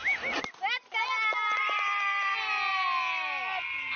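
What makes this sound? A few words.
balloon pop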